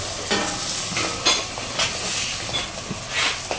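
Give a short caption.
Weißwurst sausages sizzling on a hot griddle plate: a steady hissing crackle with a few sharp clicks.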